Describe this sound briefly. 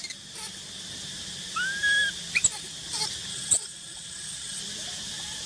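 Baby macaque giving short, high squeaks that rise and fall, a handful of times, among scattered sharp clicks and rustles over a steady high-pitched hiss.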